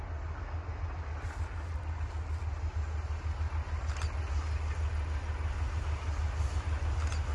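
Alco-design diesel locomotives, an MLW M420 and an Alco C420, approaching slowly, their engines' deep low rumble growing steadily louder as they come closer.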